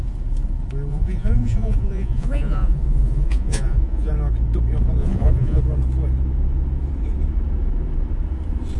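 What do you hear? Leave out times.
Car interior noise while driving: a loud, steady low rumble of engine and road, with faint voices now and then.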